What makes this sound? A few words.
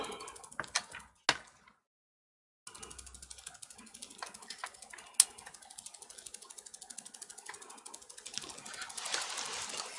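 mechanism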